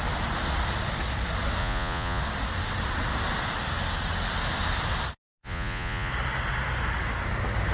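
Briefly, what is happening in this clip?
City buses and cars passing on a wet street, engines running with a steady rumble of traffic.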